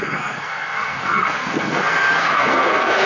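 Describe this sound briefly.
V/Line VLocity 160 diesel multiple unit approaching and passing at speed.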